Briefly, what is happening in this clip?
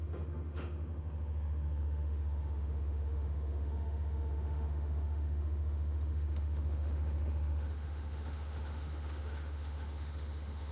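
Hydraulic excavator's diesel engine running steadily in a low rumble, with a few faint sharp knocks as it breaks up the concrete building.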